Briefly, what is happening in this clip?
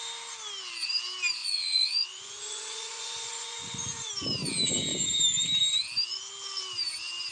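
Handheld Dremel rotary tool running at high speed as its bit carves into a small wooden figure; the whine keeps sagging and recovering in pitch as the bit bites into the wood and eases off.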